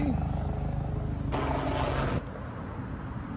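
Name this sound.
engine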